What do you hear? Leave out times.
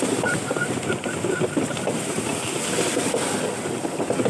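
Tall grass rustling and brushing with scattered small snaps and crackles as it is pushed through.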